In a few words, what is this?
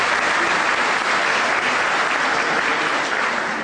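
audience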